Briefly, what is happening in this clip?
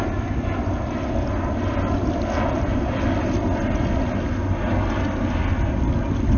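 Steady drone of a propeller airplane flying overhead, with water swishing around the legs of a person wading through shallow water.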